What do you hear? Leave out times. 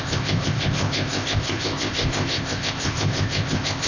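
Whirlpool washing machine running with a steady, constant motor hum.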